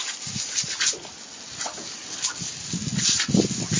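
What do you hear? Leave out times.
High-pressure garden hose jet hissing and spattering on brick paving while a Patterdale terrier growls and snaps at the water.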